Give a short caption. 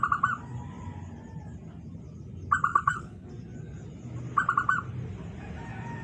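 Zebra dove (perkutut) cooing.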